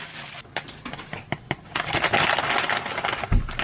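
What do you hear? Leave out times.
Kitchen handling sounds.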